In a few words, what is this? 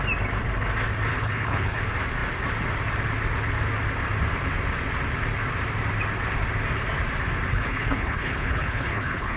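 boat engine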